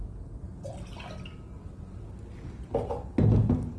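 Water dripping and splashing into a stainless steel pot, mostly faint, with a louder splash for about a second near the end.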